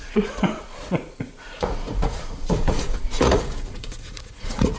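Wooden spoon stirring and pressing stiff fufu dough in a metal pot, with irregular knocks and squelches, the loudest thud about three and a half seconds in.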